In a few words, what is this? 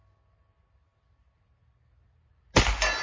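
rifle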